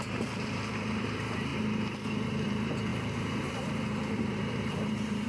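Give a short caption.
Small single-cylinder gasoline engine of a portable drum concrete mixer running steadily under load, with occasional knocks and scrapes of shovels and buckets and indistinct voices in the background.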